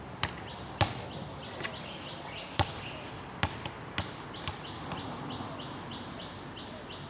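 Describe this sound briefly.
Basketball dribbled on an outdoor hard court.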